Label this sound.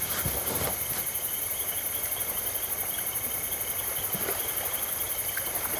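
cricket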